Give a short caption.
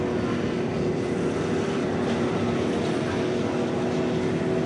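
Double-stack intermodal container well cars rolling past at speed.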